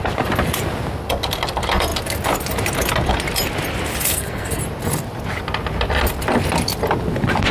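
Irregular clicking and rattling, a series of sharp light knocks, the loudest about one and a half seconds in and near the end, over a low steady rumble.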